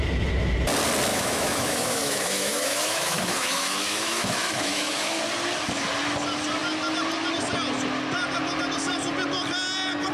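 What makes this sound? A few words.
car engine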